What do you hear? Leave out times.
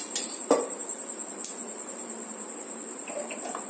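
Metal utensils clinking.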